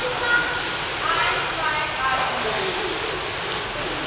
Kreyenbrück, Oldenburg, Deutschland - swimming hall ambience
swimming hall ambience, training course for school kids
(Sony PCM D50)
Oldenburg, Germany, 14 March 2015, 10:55